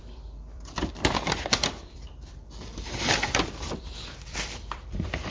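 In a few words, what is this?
cutlery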